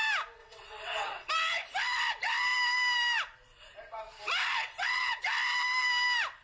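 A person screaming in panic as a house burns: a run of long, high-pitched cries, each about a second long, with short breaks between them.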